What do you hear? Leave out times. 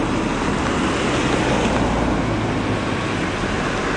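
Vehicles passing on a slushy, snow-covered street, their tyre hiss swelling and fading several times, with the low rumble of a diesel ambulance engine as the ambulance moves off. No siren is sounding.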